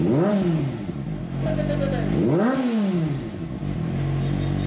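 Kawasaki ZX-25R's inline-four engine idling through an aftermarket exhaust and blipped twice, the revs shooting up and dropping back, once right at the start and again near three seconds, before settling into a steady idle: an exhaust sound check.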